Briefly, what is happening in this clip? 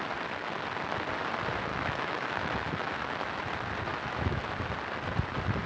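Heavy rain falling on a concrete road bridge, a steady hiss, with short low rumbles now and then.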